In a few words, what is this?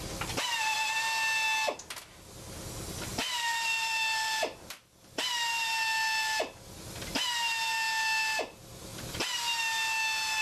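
air tool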